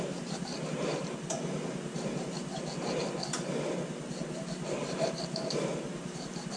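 Knife blade scoring slits into the side of a whole lake trout on a plastic cutting board: soft, continuous scratching and slicing through the skin.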